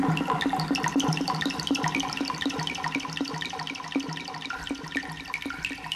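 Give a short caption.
Water dripping.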